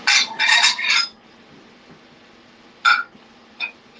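Ceramic dishes clinking together: a quick cluster of three or four ringing clinks in the first second, one clink about three seconds in, and a fainter one just before the end.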